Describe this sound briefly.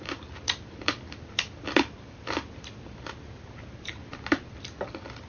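Close-up eating sounds of a person chewing a mouthful.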